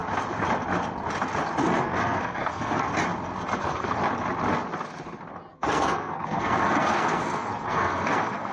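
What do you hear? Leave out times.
Reversible drum concrete mixer running and discharging, its turning drum churning wet concrete and aggregate out into a trolley with a steady, gritty rattle.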